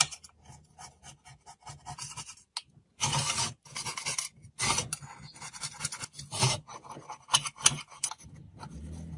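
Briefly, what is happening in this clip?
Thin blade scraping and picking the old black surround and gasket remains off the metal rim of a Kenwood woofer basket: irregular short scratches, with a few louder strokes.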